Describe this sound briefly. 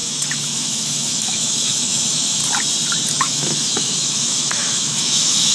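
Steady high-pitched chorus of crickets, with a few faint short ticks scattered through it.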